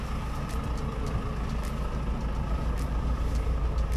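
An engine running steadily with a low, unbroken drone.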